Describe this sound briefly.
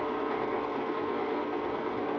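Film projector running: a steady mechanical whir with a fast, even clatter that never changes.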